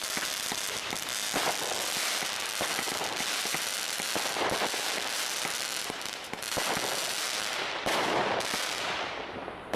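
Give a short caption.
WECO Stardust compound firework (consumer cake) firing.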